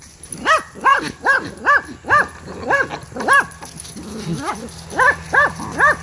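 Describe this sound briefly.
Buck fainting goat in rut making his courting noises toward a doe.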